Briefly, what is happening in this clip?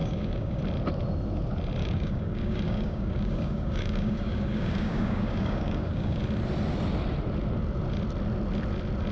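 Steady low rumble of wind buffeting the microphone while riding a bicycle, with tyre and road noise and a dense scatter of small crackles over it.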